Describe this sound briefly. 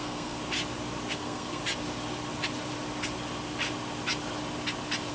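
Tombow brush-tip marker flicking short shading strokes on cardstock.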